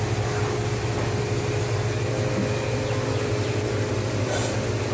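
A steady low mechanical hum with a faint steady tone above it, and one short noisy sound about four and a half seconds in.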